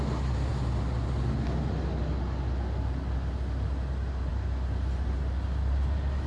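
A vehicle engine idling: a steady low rumble with no change in speed.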